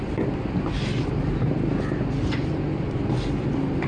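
Hands kneading sticky flour fishing-bait dough in a plastic tub: faint soft squishes and scuffs, with one sharp click about half a second in.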